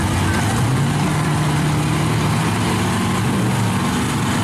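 Engines of drag cars idling loudly and steadily, a hot-rodded 1955 Chevrolet among them.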